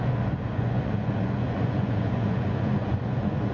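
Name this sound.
construction machinery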